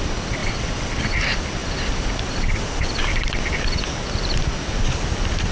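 Footsteps walking down wooden deck steps: irregular low thumps with light knocks of shoes on the boards.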